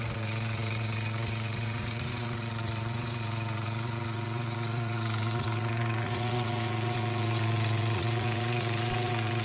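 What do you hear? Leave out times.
Messer JH-70 two-stroke petrol post driver hammering a 40×40 steel pipe into the ground with its large, spring-loaded striker attachment.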